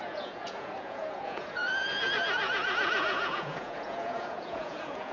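A horse whinnies once about halfway through: a wavering call lasting about two seconds and the loudest sound, over a background murmur of voices.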